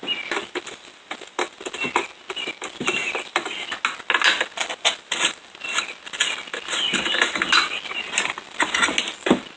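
Hand tools working on a small engine's metal parts as its recoil starter and friction drive clutch are taken off: irregular light metallic clicks, taps and scrapes, with a few sharper clicks about four and a half, seven and a half and nine and a half seconds in.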